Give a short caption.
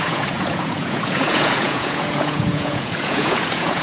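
Small waves washing faintly and steadily on a pebble shore, with a light breeze.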